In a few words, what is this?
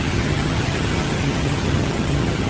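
ocean waves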